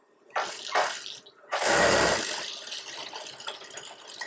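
Industrial lockstitch sewing machine stitching cloth: short bursts starting about half a second in, then a longer, louder run about two seconds in that settles into a steadier machine hum.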